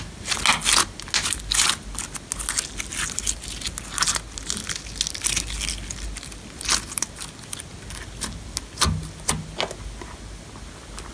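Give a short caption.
Hands handling slime-making items.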